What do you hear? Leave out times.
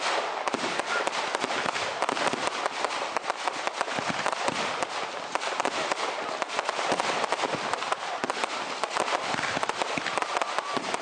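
Firework display going off: a dense, continuous run of crackles and bangs from many shells bursting, with no pause.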